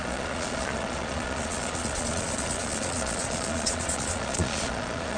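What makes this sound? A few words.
pencil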